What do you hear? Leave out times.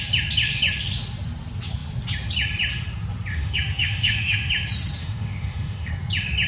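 Bird calls.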